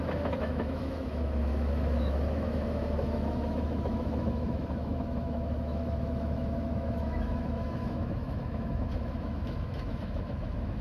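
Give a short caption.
Crawler bulldozer's diesel engine working under load as it pushes and backs through dirt, a steady heavy rumble whose pitch rises and falls with the throttle, with clatter from the steel tracks.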